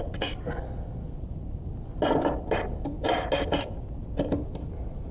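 Light metallic clicks and clinks of transmission gears, shafts and shift forks being handled and seated in an XR400 engine's case half. The clicks are scattered, with two small flurries a couple of seconds and three and a half seconds in.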